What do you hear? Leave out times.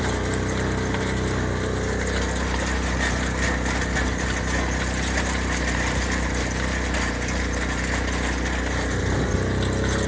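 ATV (four-wheeler) engine running steadily while it pulls a hay rake across a field, heard from the rider's seat, with small shifts in its note.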